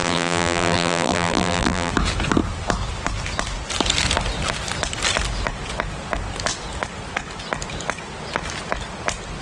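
A knife blade striking wood in sharp, evenly spaced knocks, about three a second, starting about a second in and going on until near the end.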